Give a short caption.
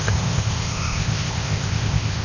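Outdoor background noise.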